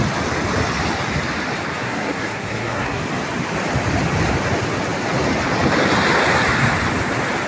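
Ocean surf breaking and washing over a rocky shore, a steady rush of water that swells louder about five and a half seconds in.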